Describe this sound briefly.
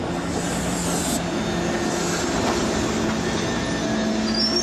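A SEPTA trolley car running past on curved street track.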